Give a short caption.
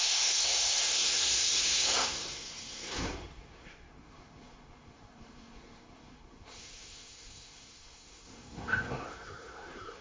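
Tobu 800-series electric train standing at a station.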